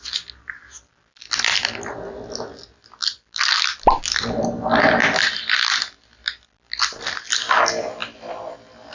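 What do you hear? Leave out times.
Clear plastic wrapping on watch tins crinkling and crackling as gloved hands handle and unwrap it. It starts as scattered clicks and rustles with one sharp knock.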